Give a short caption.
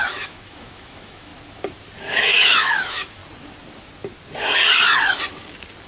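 Knife blade drawn across a leather strop charged with 1-micron diamond emulsion, finishing and deburring the edge at a fixed 15° angle.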